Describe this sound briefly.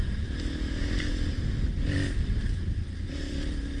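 Dirt bike engines.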